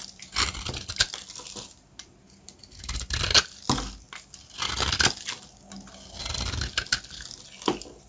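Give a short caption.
Dry, hard glam soap being cut and crunched, crisp crackling that comes in repeated bursts with short pauses between.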